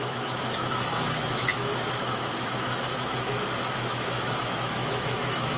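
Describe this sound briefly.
Tap water running steadily into a metal strainer of dried petals over a steel sink, with a few faint clinks of the spoon against the strainer.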